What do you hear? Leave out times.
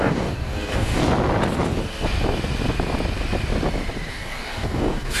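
Kawasaki Z900 inline-four engine revving up and down through a run of corners, under heavy wind noise on the microphone.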